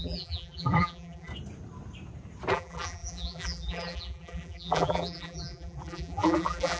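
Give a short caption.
Small birds chirping on and off, with scattered clinks and clanks of metal pots and dishes being handled.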